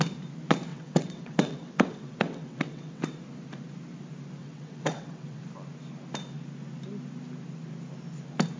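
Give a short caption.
Sharp knocks of concrete stamp mats being tamped into fresh concrete, coming in irregular clusters of a few strikes each, over a steady low hum.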